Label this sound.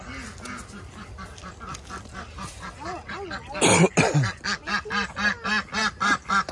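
duck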